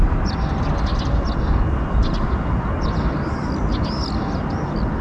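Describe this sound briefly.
Birds chirping: many short, high chirps scattered throughout, over a steady low background rumble.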